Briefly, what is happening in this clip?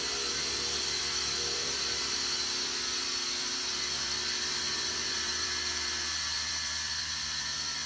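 Flex shaft rotary tool running at a steady speed, its bit grinding a hole into a pebble under water: a steady whir with a high grinding hiss.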